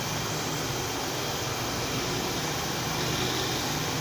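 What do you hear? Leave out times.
Steady low roar and hum of a roadside food stall: a large gas burner running under a wok of heating oil, with street traffic behind.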